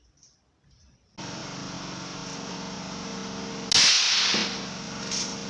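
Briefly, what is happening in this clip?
Nitrogen triiodide touch powder detonating at a touch.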